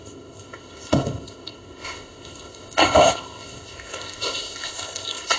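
Blended stewed tomatoes plopping out of a can into a skillet of macaroni and ground beef. A single sharp knock comes about three seconds in and is the loudest sound. After it, a wooden spatula stirs the thick sauce through the pasta with soft wet scraping.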